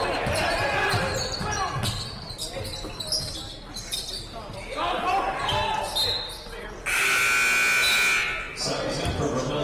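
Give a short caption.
Basketball being dribbled and shoes on a hardwood gym floor, with players' and spectators' voices echoing in the hall.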